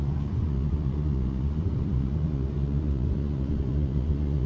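Steady low rumble of airliner cabin noise: the engines and airflow heard from inside the passenger cabin.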